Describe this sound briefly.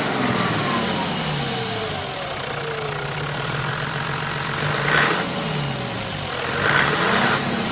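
Toyota 1HD-FTE 4.2-litre turbo-diesel straight-six idling steadily.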